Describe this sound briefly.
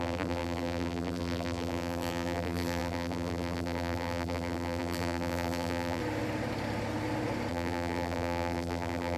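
A steady mechanical hum, like a motor running.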